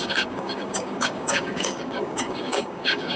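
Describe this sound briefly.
Close-miked eating of a soft steamed bun: irregular mouth clicks and smacks while chewing.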